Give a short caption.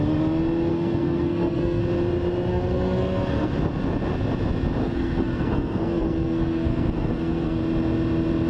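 Sport motorcycle engine holding a steady note while cruising.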